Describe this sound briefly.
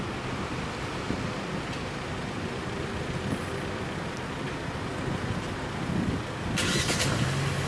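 Steady road-traffic noise.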